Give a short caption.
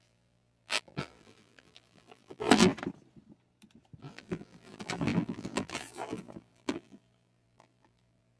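Sheet-metal parts of a butane camp stove clinking, rattling and scraping on and off as they are handled and pulled apart.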